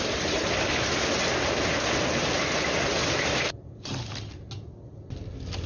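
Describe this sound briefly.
Heavy rain pouring onto a concrete yard and road: a loud, steady hiss.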